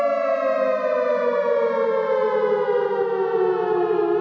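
A siren wailing: one loud, steady tone that slowly falls in pitch, then starts to rise again near the end.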